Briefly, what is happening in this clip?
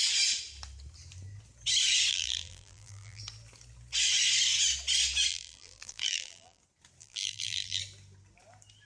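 A caged bird squawking harshly over and over.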